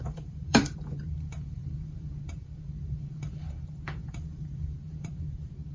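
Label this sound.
strobe light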